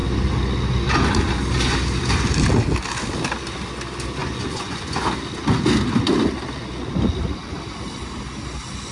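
A vehicle engine running steadily, with louder bursts of noise about one and a half seconds in and again about five and a half seconds in.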